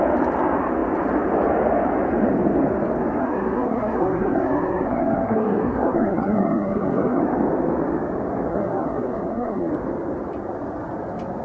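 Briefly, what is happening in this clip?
Mitsubishi F-2 fighter's single F110 turbofan engine at full thrust with afterburner lit as the jet climbs away after takeoff.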